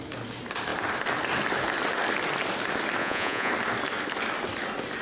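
Audience applauding, the clapping rising sharply about a second in and tapering off near the end.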